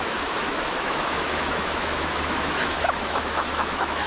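Fast, shallow stream rushing over rocks: a steady, even wash of water noise.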